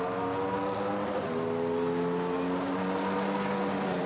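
A large motorcycle engine running, its pitch slowly climbing as it is held at steady, rising revs, with a brief dip about one and a half seconds in.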